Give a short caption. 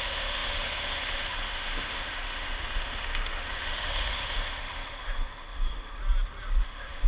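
Heavy truck diesel engine idling steadily.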